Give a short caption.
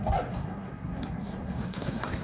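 Mostly quiet.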